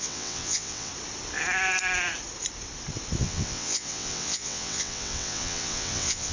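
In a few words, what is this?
sheep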